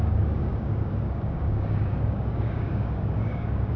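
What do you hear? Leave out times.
Steady low rumble of busy road traffic.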